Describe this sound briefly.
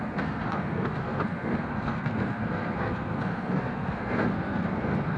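Steady wind rumble on a running action camera's microphone, with faint, roughly regular footfalls ticking through it.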